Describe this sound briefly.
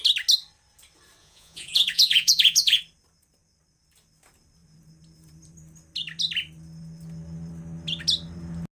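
Bar-winged prinia (ciblek) singing.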